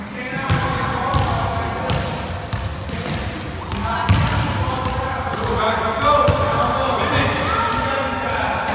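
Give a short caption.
Several basketballs bouncing irregularly on a hardwood gym floor, with children's voices and chatter echoing in the large hall.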